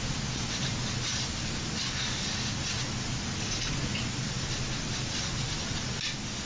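Watercolor brush strokes on watercolor paper: faint, short scratchy brushing sounds, with one sharp click near the end.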